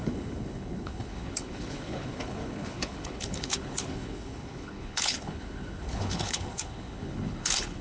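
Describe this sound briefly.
Canon AE-1 35mm film SLR being handled.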